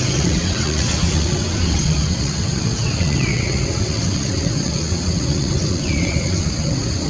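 Forest ambience: a steady high insect drone over a low rumble, with a bird giving a few short falling chirps about three seconds in, around six seconds and near the end.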